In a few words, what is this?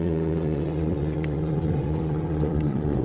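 motorboat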